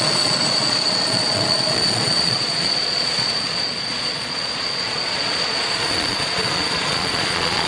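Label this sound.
freight train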